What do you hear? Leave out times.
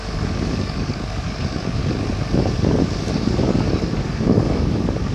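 Komatsu PC128US-2 excavator's diesel engine running as the boom, arm and bucket are moved.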